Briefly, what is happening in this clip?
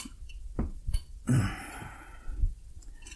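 A few light clicks and knocks of metal parts being worked into a chrome beer-tower column.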